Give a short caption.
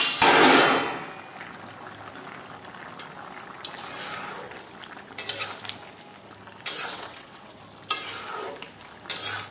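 A metal ladle scrapes and clinks against a metal kadhai while stirring a thick curry, in scattered knocks and scrapes throughout.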